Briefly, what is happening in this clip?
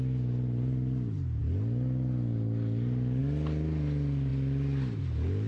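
Toyota Tacoma pickup's engine revving hard as it drifts in circles on snow, the pitch rising and falling again and again as the throttle is worked.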